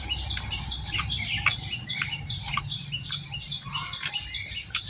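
Small birds chirping busily, many short high notes repeating and overlapping, with a few sharp clicks scattered through and a low steady rumble underneath.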